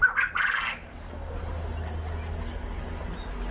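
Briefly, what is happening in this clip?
Caged canaries chirping and calling in short scattered notes.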